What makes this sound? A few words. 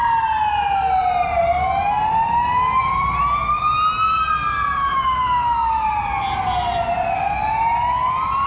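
siren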